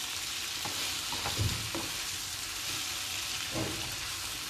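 Sliced onions sizzling in hot oil in a non-stick frying pan while being stirred with a plastic spatula, a steady hiss broken by a few scrapes and knocks of the spatula against the pan. A duller knock comes about one and a half seconds in.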